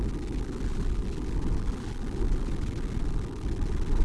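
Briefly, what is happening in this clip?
Wind buffeting the microphone of an outdoor nest camera: a loud, gusty low noise that rises and falls.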